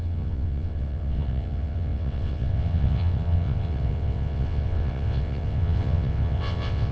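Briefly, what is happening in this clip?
A heavy vehicle's engine running steadily.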